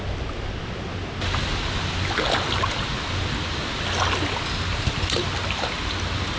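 Shallow stream water running steadily, growing louder about one and a half seconds in, with a few brief splashes about two and a half, four and a half and five and a half seconds in.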